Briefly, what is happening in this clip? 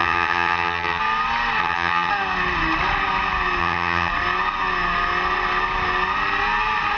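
Onboard sound of an open-wheel dirt-track race car's engine at racing speed, its pitch rising and falling over and over as it lifts for the turns and pulls down the straights.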